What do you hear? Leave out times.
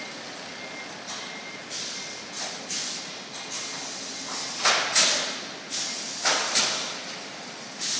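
Automatic pallet assembly nailing line at work: irregular sharp bangs and short bursts of air hiss, often two or three in quick succession, each ringing out briefly in a large hall.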